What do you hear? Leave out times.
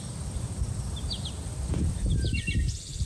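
Small birds chirping in short, rapid high trills, several times over, above a low, uneven rumble of outdoor noise.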